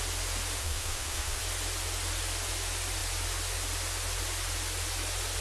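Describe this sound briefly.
Loud, steady static hiss with a deep hum beneath it, the noise of the camera's audio feed; nothing else stands out.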